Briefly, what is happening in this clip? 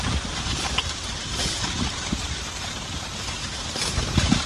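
Water spinach stems being cut with a sickle and the leafy shoots handled: irregular short snaps and rustles over a low steady rumble.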